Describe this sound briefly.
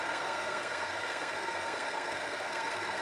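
Home-built metal lathe running under power, its turning tool taking a facing cut across a large spinning metal disc: a steady machine drone with several held tones over a hiss of cutting.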